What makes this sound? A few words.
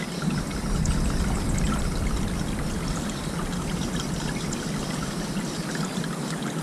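water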